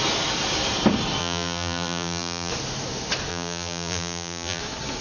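Steady hiss of escaping steam from ÖBB steam locomotive 638.1301, close by. There is a single knock about a second in and a few light metallic clicks later on.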